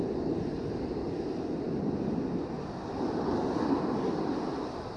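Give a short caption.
Ocean surf washing up the beach, with wind buffeting the microphone.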